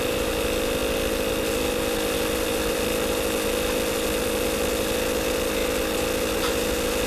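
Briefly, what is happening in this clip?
Steady machine-like hum with several held tones over a hiss, unchanging throughout.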